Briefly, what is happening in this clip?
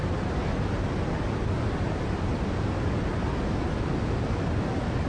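Steady city ambience: an even, unbroken wash of background noise with a deep rumble underneath and no distinct events.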